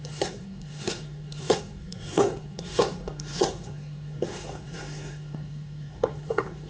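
Chef's knife dicing a carrot on a wooden cutting board: sharp chops striking the board about once every two-thirds of a second, then a few lighter, scattered knocks in the second half, over a steady low hum.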